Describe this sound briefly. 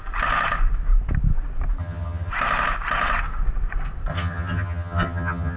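Airsoft guns firing three short full-auto bursts, each a rapid rattle of shots.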